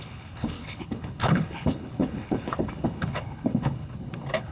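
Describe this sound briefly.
A steel pry bar scraping and chipping old, built-up sealant off a metal plumbing vent flashing.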